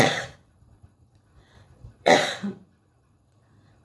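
A woman coughing twice, two short bursts about two seconds apart.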